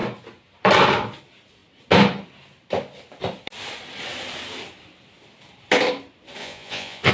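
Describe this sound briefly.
Hands kneading soft chapati dough in a plastic basin: irregular squelches, slaps and knocks against the bowl.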